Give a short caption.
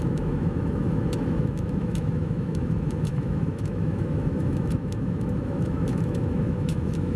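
Cabin noise of an Airbus A321-231 on final approach, heard from a window seat over the wing: a steady loud rumble of its IAE V2500 turbofans and the airflow past the fuselage.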